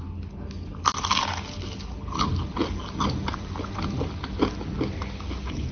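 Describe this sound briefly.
Close-miked biting and chewing with many short crunches, typical of crispy fried chicken coating being eaten.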